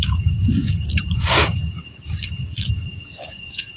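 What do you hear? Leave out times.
Close-up chewing of a big mouthful of rice eaten by hand, with wet smacks and clicks from the mouth.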